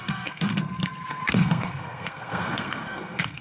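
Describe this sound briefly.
Scattered black-powder musket fire, blank rounds, about ten sharp cracks at irregular intervals with no steady rhythm, some close and some further off.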